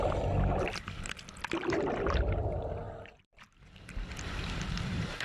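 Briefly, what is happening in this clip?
Waves and spray splashing and gurgling against the boat's side and over the camera.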